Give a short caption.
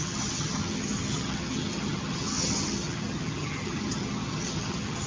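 Steady outdoor background noise, a constant rush like distant road traffic, with a few faint short falling whistles over it now and then.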